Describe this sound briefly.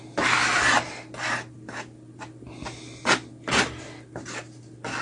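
Hardboard and wood pieces sliding and rubbing over a workbench covered in plastic film, in several short swishes, with a few light taps and clicks as pieces are picked up and set down.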